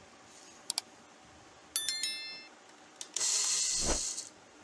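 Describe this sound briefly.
The opened plastic base of a mixer grinder being handled and shifted.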